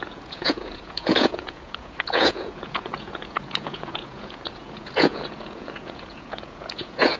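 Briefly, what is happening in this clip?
Eating sounds: wide noodles in chili-sesame sauce being slurped off chopsticks and chewed.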